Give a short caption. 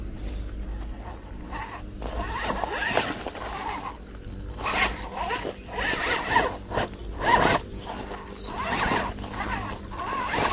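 Radio-controlled 1/10 rock crawler climbing rock: its motor and gears whine in uneven spurts as the throttle comes and goes, with scattered knocks and scrapes of tyres and chassis on stone.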